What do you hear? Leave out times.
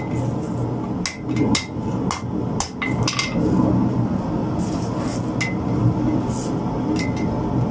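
Blacksmith's hammer striking red-hot car-spring steel on a steel anvil.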